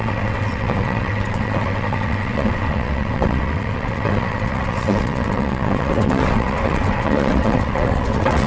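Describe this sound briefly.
Running noise heard inside a JR Hokkaido 721 series 4000-subseries electric motor car with a Toshiba GTO inverter, travelling at speed: a steady rumble with a few steady tones, and irregular knocks and clatter from the wheels on the track.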